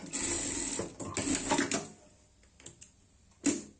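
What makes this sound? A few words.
sewing machine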